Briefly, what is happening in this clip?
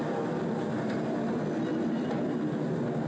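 Steady, loud engine and traffic noise with no break or change.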